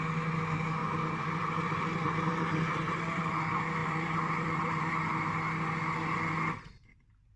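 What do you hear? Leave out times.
Bamix stick blender running steadily in a glass jug of smoothie.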